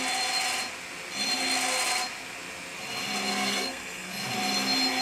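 Right-angle porting tool with a carbide burr cutting the roof of a two-stroke cylinder's transfer port: the high-speed motor whines steadily while the burr hisses in about four light, smooth sweeps, each roughly a second long. The cut runs like easy paintbrush strokes, without the jumping and chatter of a burr held at the wrong angle.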